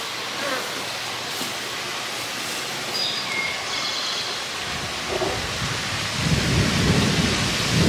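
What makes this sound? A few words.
wind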